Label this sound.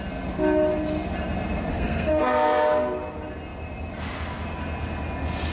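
train horn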